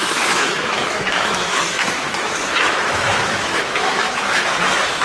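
Ice hockey play in a rink: a steady wash of skates scraping the ice, with scattered knocks of sticks and puck and faint voices.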